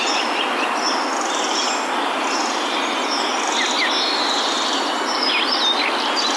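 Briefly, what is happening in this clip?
Outdoor ambience: a steady background hiss with many birds chirping and twittering throughout.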